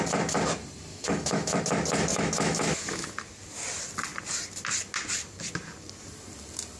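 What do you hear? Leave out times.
Chef's knife slicing onions on a plastic cutting board: rapid runs of knocks as the blade strikes the board, with short pauses between runs.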